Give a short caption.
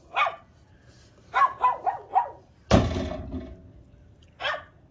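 A dog barking in short bursts, about ten barks in groups of one to four.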